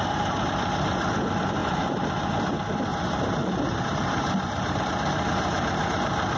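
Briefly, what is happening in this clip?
Vintage road roller's engine running at a steady idle.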